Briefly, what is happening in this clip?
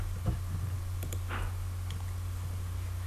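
A few scattered clicks of a computer mouse and keyboard.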